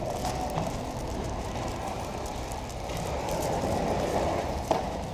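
Walking noise on a body-worn camera: clothing rustling against it and footsteps, over a steady low rumble of store ambience, with one sharp tap about four and a half seconds in.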